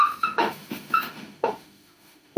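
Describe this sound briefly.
Dry-erase marker drawing on a whiteboard: about eight short strokes, several with a brief high squeak.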